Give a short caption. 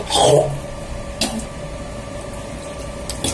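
Face washing and drying.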